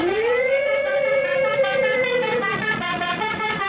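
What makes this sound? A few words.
bus horn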